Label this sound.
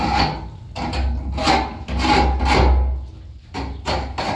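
wall scraping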